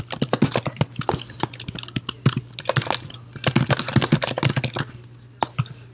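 Fast typing on a computer keyboard, a dense run of key clicks that stops about five seconds in, followed by two single clicks.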